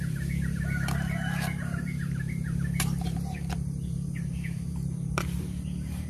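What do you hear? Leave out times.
A metal spoon scraping and tapping against a tin can and a plastic bowl as wet cat food is spooned onto rice, in scattered sharp clicks.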